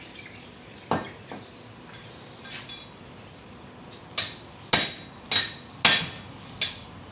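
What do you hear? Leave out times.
A hammer striking a metal horseshoe, a farrier shaping the shoe.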